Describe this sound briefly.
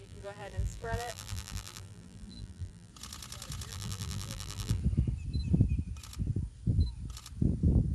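Camera shutter firing.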